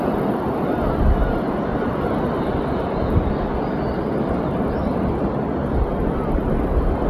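Steady wash of surf on a sandy beach, with wind rumbling in gusts on the microphone.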